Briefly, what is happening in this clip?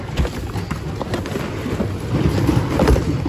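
Rummaging by hand through a bin of mixed secondhand goods: irregular rustling of cloth and plastic with scattered light knocks and clatters as items are shifted.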